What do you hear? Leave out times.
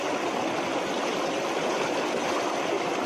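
Steady rushing and splashing of spring water.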